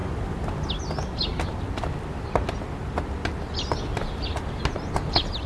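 Small birds chirping in short, quick high calls that come in little groups. Scattered light clicks and taps run underneath, over a steady low background rumble.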